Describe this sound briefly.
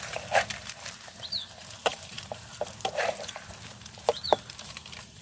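Eggs frying in hot oil in a steel wok, sizzling, with a metal spatula scraping and tapping against the pan.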